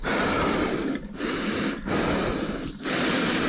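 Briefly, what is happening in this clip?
A man breathing heavily close to the microphone, in a run of steady in-and-out breaths.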